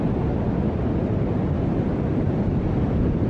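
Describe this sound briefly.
Strong wind blowing over the microphone, a steady low rush, mixed with the continuous wash of ocean surf.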